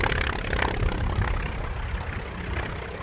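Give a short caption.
Grumman Wildcat fighter's radial engine and propeller in flight.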